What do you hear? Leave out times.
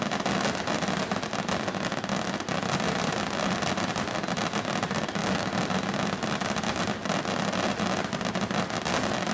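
Aerial fireworks shells bursting in a rapid, unbroken barrage: overlapping bangs and crackling follow one another with no pause.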